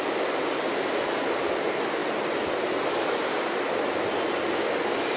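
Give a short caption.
Steady background hiss.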